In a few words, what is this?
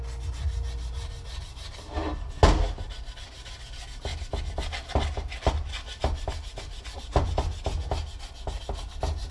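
sandpaper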